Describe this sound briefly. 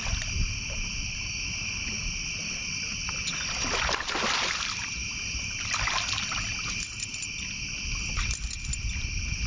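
Night insects chirring in a steady high chorus over a low rumble.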